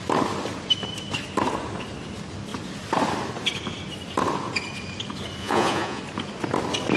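A tennis rally on a hard court: a ball struck back and forth by rackets, six sharp pops about 1.3 s apart, each with a short ring, over a hushed crowd.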